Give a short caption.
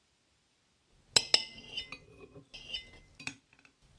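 Metal fork and knife clinking and scraping on a ceramic plate as they cut through a soft, gelatinous food.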